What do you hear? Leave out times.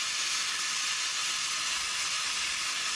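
Handheld MAPP-gas torch burning with a steady hiss while heating a copper pipe joint for soldering.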